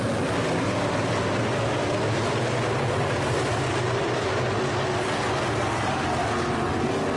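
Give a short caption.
Several dirt-track modified race car engines running hard in a pack, loud and continuous, their overlapping notes rising and falling.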